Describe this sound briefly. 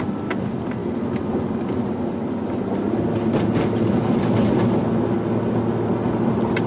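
Car engine and road noise heard from inside the cabin while driving, a steady low hum with a few faint clicks.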